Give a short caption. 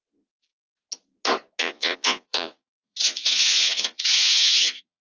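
Small magnetic balls clicking as they snap onto a slab of magnetic balls: a quick run of clicks, two longer stretches of dense rattling.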